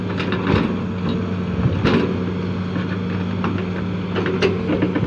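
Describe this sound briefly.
Hitachi crawler excavator's diesel engine running at a steady pitch, with scattered knocks and clatters from the machine working.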